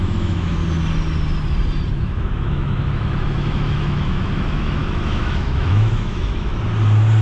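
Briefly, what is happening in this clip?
12-valve 5.9 Cummins turbo diesel running under way, its low note stepping up and down as the revs change.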